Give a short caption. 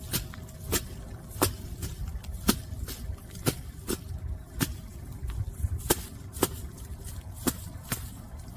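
Dried perilla stalks being beaten to thresh out the seed.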